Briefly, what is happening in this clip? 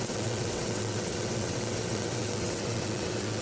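An engine-driven welding machine drones at a constant pitch under the steady hiss and crackle of a stick-welding arc as cellulosic rod is run uphand on the pipe.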